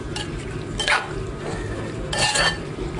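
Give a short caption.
A spoon stirring spaghetti noodles, meat and sauce in a baking dish, the spoon clinking and scraping against the dish in separate knocks.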